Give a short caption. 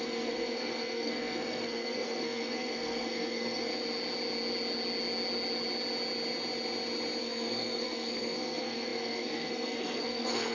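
Mazak VTC-20B vertical machining center milling a part, running with a steady whine.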